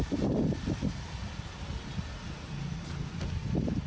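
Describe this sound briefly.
Low rumble of wind and handling noise on a phone microphone.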